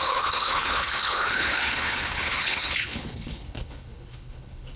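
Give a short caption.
Water from a sink tap running into a drinking glass in several runs.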